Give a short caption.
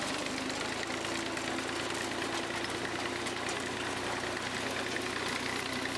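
Farm tractor engine running loud and steady while pulling a tined harrow and leveller through tilled soil, heard up close from the tractor's seat.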